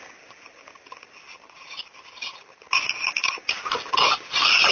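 About three seconds of near silence, then a sudden crackling, clicking noise that thickens and grows louder toward the end.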